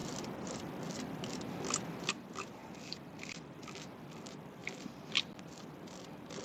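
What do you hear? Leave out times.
Stencil brush working paint through a stencil onto a cabinet.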